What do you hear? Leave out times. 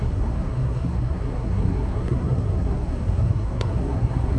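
Steady low rumble of vehicle engines and traffic, heard from inside a car's cabin.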